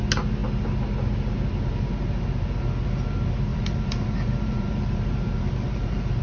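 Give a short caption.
Steady low machine hum with a few light clicks and taps, scattered through, of small parts being handled.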